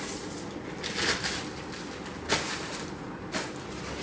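Plastic and paper packaging rustling and crinkling in bursts as orders are packed by hand, with a louder crinkle just before the end.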